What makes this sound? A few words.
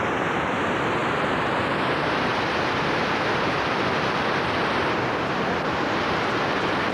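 waterfall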